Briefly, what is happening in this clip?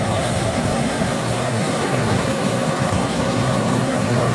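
John Deere tractor's diesel engine running with a tractor-mounted cotton picker, a dense steady machine noise.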